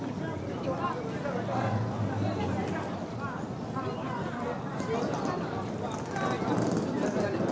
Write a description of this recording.
dense travel movements on a platform of the main railway station - luggage transporter within people that rush to the train with their trolleys, international cityscapes - topographic field recordings and social ambiences